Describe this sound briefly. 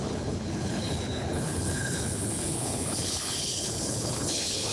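Florida East Coast Railway freight train's well cars rolling past at close range: a steady rumble and rattle of wheels on rail, with high-pitched wheel squeal coming and going several times.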